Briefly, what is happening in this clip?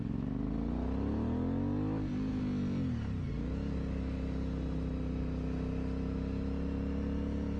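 Aprilia Dorsoduro 750's V-twin engine accelerating.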